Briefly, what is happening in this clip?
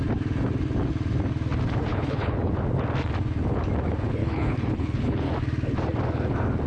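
Motorcycle engine running steadily under way, a constant low drone that does not rise or fall.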